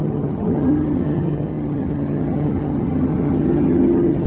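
The 3.0-litre twin-turbo flat-six of a 2023 Porsche 911 Carrera T pulling under acceleration. Its note rises quickly under a second in, then climbs slowly and steadily, and dips briefly near the end.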